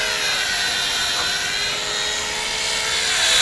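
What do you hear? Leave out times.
HobbyZone Champ RC airplane's small electric motor and propeller whining in flight.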